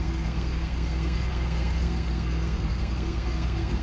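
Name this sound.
tractor engine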